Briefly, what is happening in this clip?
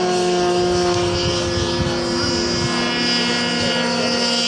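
A 70mm ten-blade electric ducted fan on an RC delta wing, whining steadily in flight with several tones at once, its pitch easing slightly lower.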